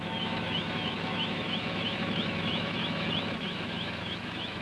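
Small helicopter running with its rotor turning: a steady engine hum under a high warbling whine that pulses about four times a second. It eases off slightly in the second half.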